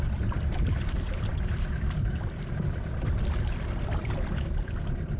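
Steady low rumble and wash of a fishing boat at sea.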